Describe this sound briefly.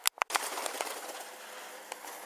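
Pigeons.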